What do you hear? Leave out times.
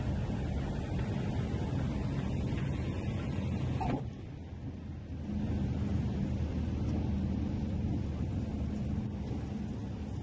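Engine and propeller of the INPAER Stallion light aircraft with rushing air, heard from inside the cockpit while landing and rolling out on the runway.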